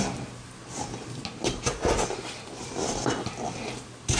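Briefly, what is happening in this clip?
Wooden spoon stirring stiff, shaggy bread dough in a stainless-steel mixing bowl: a scraping, squishing mix with irregular knocks of the spoon against the bowl.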